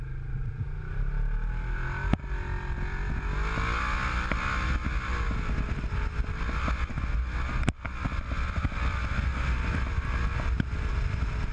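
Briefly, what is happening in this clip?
Side-by-side UTV driving over a rough trail: the engine runs steadily and revs up and down a couple of times, with frequent clattering knocks from the chassis over bumps.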